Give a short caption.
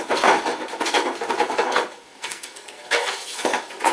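Plastic housing of an inkjet printer being worked apart by hand: irregular clicking, rattling and scraping of plastic parts.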